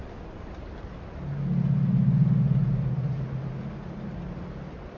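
A low droning tone swells in about a second in, holds briefly and fades away over a few seconds, over faint hiss.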